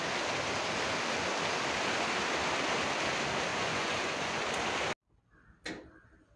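Heavy rain falling as a steady, even hiss that cuts off suddenly about five seconds in.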